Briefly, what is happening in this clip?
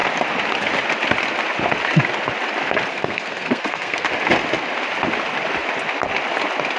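Rain falling on forest foliage: a steady hiss with many irregular sharp drops ticking on leaves.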